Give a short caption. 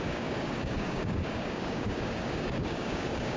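Lake surf breaking and washing in, mixed with gusty wind buffeting the microphone.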